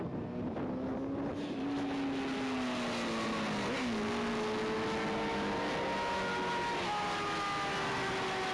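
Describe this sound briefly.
Several sports motorcycles' engines running hard on a race circuit, heard at once. Their pitches climb and drop back as the riders change gear and pass.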